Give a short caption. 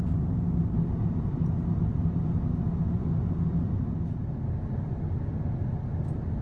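Cabin noise of a Boeing 777-200ER at cruise: a steady low rumble of engines and rushing air, with a few faint clicks.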